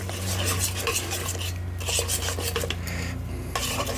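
Metal hand dough hook stirring a wet flour-and-water batter in a stainless steel mixing bowl: irregular light scrapes and clicks of metal on the bowl.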